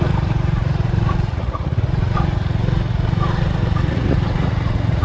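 Motorbike on the move: a steady low rumble of engine and wind on the microphone, unchanging throughout.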